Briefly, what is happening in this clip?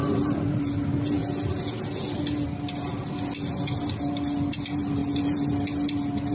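Automatic spray painting machine's spray guns hissing.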